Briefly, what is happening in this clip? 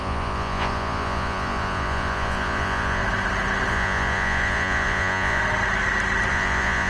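A rollback tow truck's engine runs steadily while its winch pulls a submerged car up the boat ramp. A high whine fades in and out over the engine hum as the winch is worked.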